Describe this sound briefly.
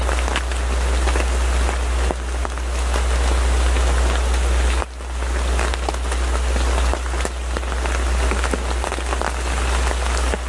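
Rain falling on a photo blind: a steady hiss of drops with many sharp individual drop hits, over a steady low rumble.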